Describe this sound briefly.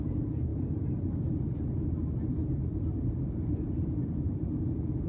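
Steady cabin noise inside a Boeing 737-800 on descent, heard from a window seat by the wing. Its CFM56 engines and the airflow over the fuselage make an even, deep rumble that does not change.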